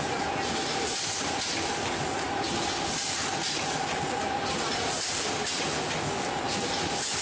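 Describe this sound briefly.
Rotary pouch packing machine running while it fills and seals microwave popcorn bags.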